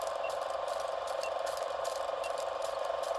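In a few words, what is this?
film projector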